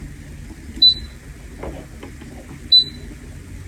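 Two short high-pitched confirmation beeps, about two seconds apart, from the touchscreen of a Brother ScanNCut DX SDX125 cutting machine as its on-screen buttons are pressed.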